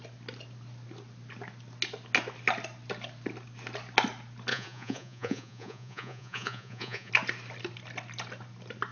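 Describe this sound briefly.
A pit bull lapping and snapping at floating treats in a stainless steel bowl of water.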